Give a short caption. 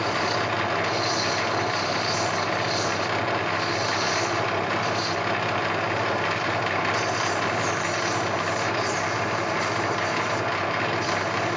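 Lapidary machine running with a steady low motor hum while a rough opal is ground on a wet diamond wheel. The gritty grinding hiss of stone on the wheel rises and falls many times.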